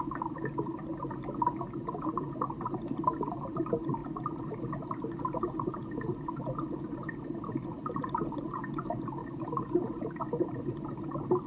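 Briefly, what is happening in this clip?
Underwater water ambience: a steady rush of water with constant small bubbling pops.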